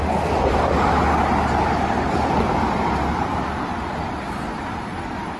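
A car passing close by on a city street, its engine and tyre noise loudest about a second in and then fading as it moves away.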